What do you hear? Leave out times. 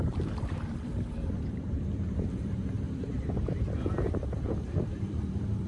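Motorboat engine running steadily with a low hum, with wind noise on the microphone.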